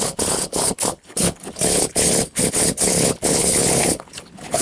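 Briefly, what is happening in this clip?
Güde compressed-air chisel hammer hammering old mortar and plaster off a brick wall. It runs in short bursts.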